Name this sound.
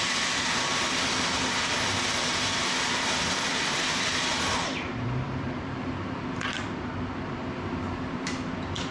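vacuum cleaner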